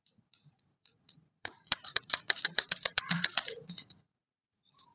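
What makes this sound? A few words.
clicking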